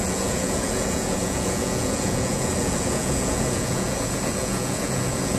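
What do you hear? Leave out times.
Brass kerosene pressure stove burning with a steady hiss, its pressurised fuel feeding a tall flame.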